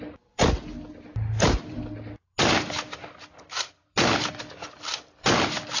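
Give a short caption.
A .50 Beowulf rifle with a 3D-printed receiver firing a long string of single shots.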